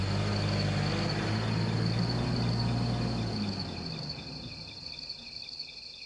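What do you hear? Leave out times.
Crickets chirping in a steady, pulsing rhythm.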